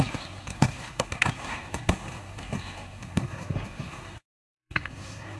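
Hoofbeats of a ridden horse on sand arena footing: a run of sharp strikes, two or three a second. About four and a half seconds in they stop and the sound cuts out briefly.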